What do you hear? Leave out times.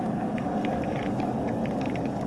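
Steady engine hum and road noise inside a moving car. Over it come bursts of light clicking rattles, which the driver puts down to the camera rattling on the rough road.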